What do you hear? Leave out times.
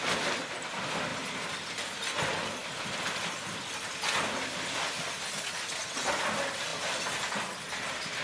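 Hydraulic excavator with a demolition grapple tearing down a building: repeated crashes and clatter of breaking concrete, metal and debris over the running diesel engine.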